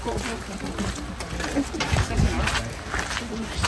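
Indistinct voices talking in the background, with a few sharp knocks scattered through, the loudest about two seconds in.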